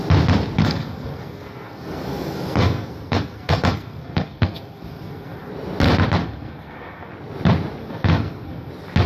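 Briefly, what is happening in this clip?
Aerial firework shells bursting: an irregular series of sharp bangs, some single and some in quick clusters of two or three, about twenty in all.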